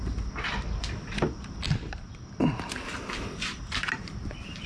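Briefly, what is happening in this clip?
Scattered light clicks and rustles of wiring being handled: the bullet connectors and plastic sleeves on an outboard's stator leads being pulled apart and pushed together.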